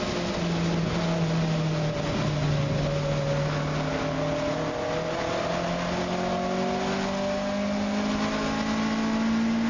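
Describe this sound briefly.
Alfa Romeo 1750 GTV race car's twin-cam four-cylinder engine running hard at high revs, heard from inside the cabin.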